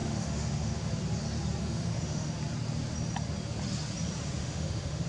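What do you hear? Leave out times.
Steady low rumble of a running motor vehicle or engine.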